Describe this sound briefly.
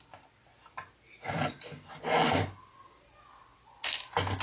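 Workbench handling noises: a few clusters of knocks and thuds with scraping in between, as the soldering iron is put down and the motherboard is moved on the bench.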